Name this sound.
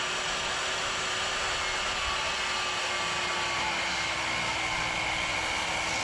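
circular saw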